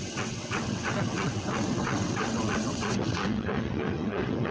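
BR Standard Class 9F 2-10-0 steam locomotive working a heavy goods train, its exhaust beating evenly at about three chuffs a second and growing louder.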